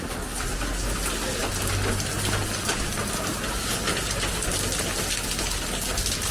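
Steady rain falling, many small drop hits ticking over an even hiss, with a low rumble underneath.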